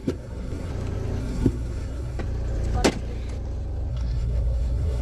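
A few sharp knocks and clunks as a car's folding rear seat and things in the back are pushed about by hand, the loudest about three seconds in, over a steady low rumble.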